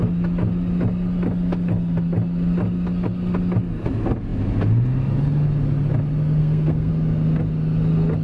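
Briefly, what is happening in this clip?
Old Nissan Patrol 4x4 driving off-road, its engine heard from inside the cabin, running steadily under load while the body knocks and rattles over the rough track.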